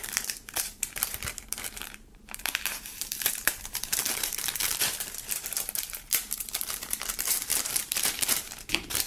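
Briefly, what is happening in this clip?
Thin plastic film wrapping crinkling and crackling as it is cut open with a pocket knife and peeled off a cardboard car air freshener.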